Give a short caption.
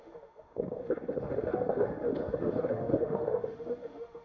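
A diver breathing underwater through a regulator fed by a homemade 12-volt aerator air line.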